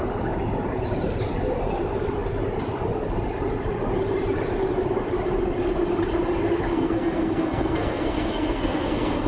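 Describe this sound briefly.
Moscow Metro escalator running: a steady, loud mechanical rumble and clatter of the moving steps and drive.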